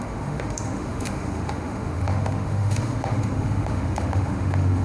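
Stylus tapping and scratching on a tablet screen during handwriting: a string of irregular small clicks over a low hum.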